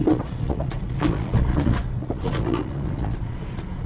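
A sharp knock about a third of a second in, followed by a scatter of lighter clicks and taps over the next two seconds.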